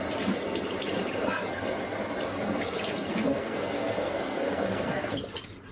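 Water running steadily from a tap into a sink, shut off about five seconds in.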